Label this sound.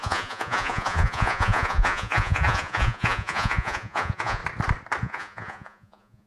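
audience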